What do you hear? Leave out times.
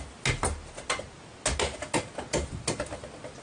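Quick, irregular clicks and knocks of a cat pawing and scrambling at a small toy basketball hoop and ball.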